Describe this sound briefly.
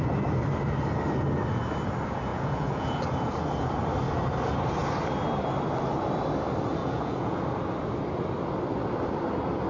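Boeing 747 freighter's four turbofan engines running as it rolls along the runway: a steady jet roar with a high whine that rises.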